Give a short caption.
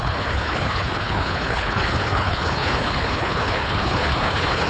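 RS-25 liquid-hydrogen/liquid-oxygen rocket engine running in a long hot-fire test: a constant, even rushing noise that holds the same level throughout.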